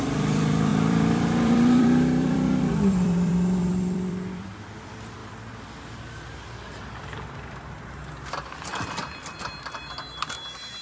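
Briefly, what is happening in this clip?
A 6.0 Powerstroke V8 turbodiesel accelerating, heard inside the truck's cab, with the turbo's high whistle rising along with the engine.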